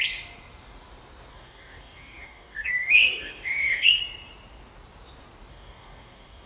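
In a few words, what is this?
bird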